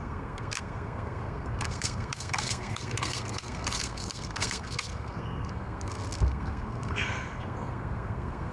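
Light sharp clicks from a Daisy 880 BB gun being handled between shots: one just under half a second in, then a quick irregular run of about five clicks a second for some three seconds. A single dull thump follows later.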